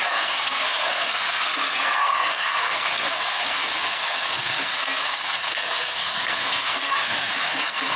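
Ground raw onion, tomato and coriander paste frying in hot oil in a kadhai: a steady sizzle with fine crackling. A spatula stirs it through the pan.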